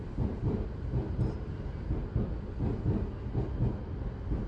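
Train wheels running over rails and points, heard from inside the front car: a steady rumble with irregular clatter of the wheels over joints and switches.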